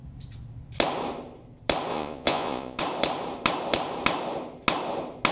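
Shots from .22 Walther GSP target pistols: about ten sharp cracks in quick, uneven succession, starting about a second in, each trailing an echo off the range walls.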